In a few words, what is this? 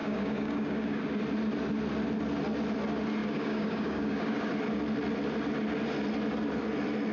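engine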